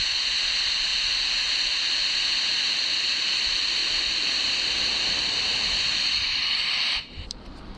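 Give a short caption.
Steady, loud hiss of open-channel static from a Harvard WT1 27 MHz CB walkie-talkie, whose receiver has no squelch.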